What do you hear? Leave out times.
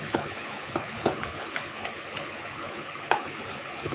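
A spoon beating thick gram-flour (besan) batter in a stainless steel bowl to work out the lumps: a steady stirring noise with irregular clinks of the spoon against the bowl.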